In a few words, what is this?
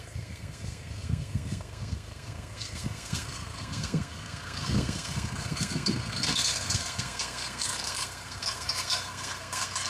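tractor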